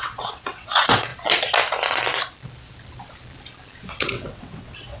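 Paper pages of a thin picture book being turned and handled: short rustles and crinkles, a cluster in the first two and a half seconds and one more about four seconds in.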